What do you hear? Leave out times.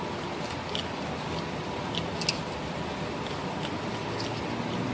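Raccoon eating dry cat food from a bowl: scattered small crunches and clicks of kibble over a steady hiss.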